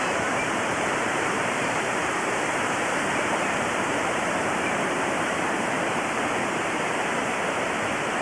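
Steady rushing wash of ocean surf, an even roar that neither swells nor pauses.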